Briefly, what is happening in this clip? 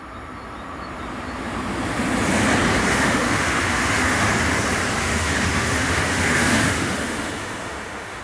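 Two coupled electric multiple-unit regional trains passing at speed.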